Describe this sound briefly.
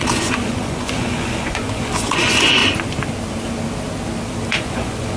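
Small plastic hand cream tube being handled.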